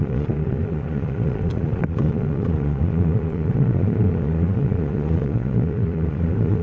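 Zero 10x electric scooter riding along a paved path: steady tyre rumble and wind noise over a faint steady whine from the hub motor, with a couple of small clicks about two seconds in.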